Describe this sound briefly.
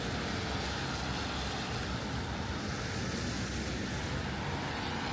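City street traffic: cars passing steadily, with swells of tyre noise as vehicles go by.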